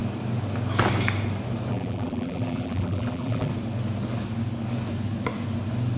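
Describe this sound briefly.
Wooden spatula stirring ground chicken in a wok.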